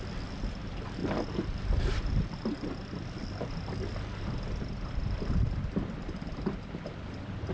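Small fishing boat under way on the sea, with wind buffeting the microphone in an uneven low rumble and a faint steady high whine.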